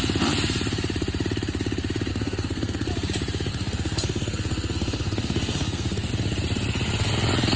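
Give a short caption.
Motocross bike's single-cylinder four-stroke engine running steadily with an even, fast firing pulse.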